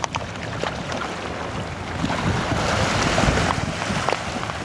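Shallow seawater splashing and lapping around wading legs and a plastic sit-on-top kayak at a rocky shoreline, with small waves washing over the rocks. The wash swells louder a little after halfway through. Wind rumbles on the microphone throughout.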